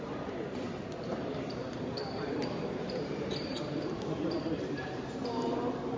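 Many people talking at once in a large hall, a continuous crowd murmur, with intermittent dull thuds and a few short clicks.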